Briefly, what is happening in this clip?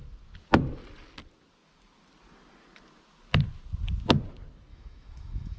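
Hammer driving roofing nails through asphalt shingles: four sharp blows in two pairs.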